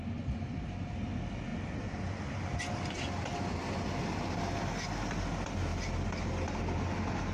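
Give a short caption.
Multi-carriage passenger train running past close by at low speed: a steady low rumble and hum, with wheels clicking over rail joints now and then.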